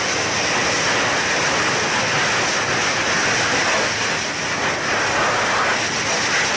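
Fire hose nozzle spraying a high-pressure water stream: a loud, steady rushing hiss.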